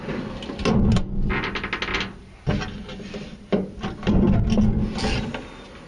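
Pickup truck toolbox lid being lowered and raised on its hinges: a run of scraping and rubbing with sharp knocks about a second in and again, loudest, near the end.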